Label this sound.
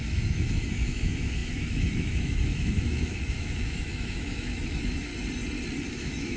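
wind noise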